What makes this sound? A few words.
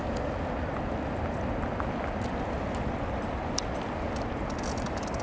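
fishing reel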